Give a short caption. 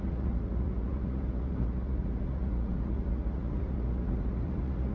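Car engine at full-throttle acceleration at motorway speeds, heard from inside the cabin over road and wind noise.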